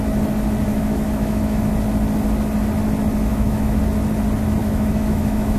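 Steady background hum in a small room, with a constant low tone over a faint hiss and rumble.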